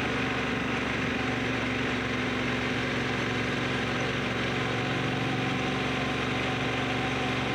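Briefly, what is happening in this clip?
Triumph T120 parallel-twin motorcycle engine running steadily at an even speed.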